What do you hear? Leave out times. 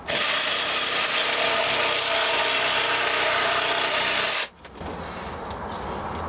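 Jigsaw making a test cut in 6 mm plywood.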